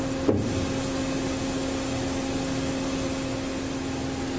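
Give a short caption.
Daewoo Puma 2000SY CNC turning center running with a steady mechanical whir and hum.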